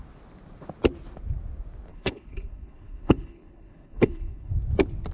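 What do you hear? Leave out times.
Steel ice chisel striking lake ice as a fishing hole is chopped.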